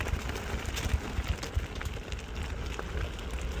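Off-road electric scooter's tyres rolling down a dry dirt trail, crackling over leaves and loose grit in an irregular patter. A steady low rumble of wind on the microphone runs underneath.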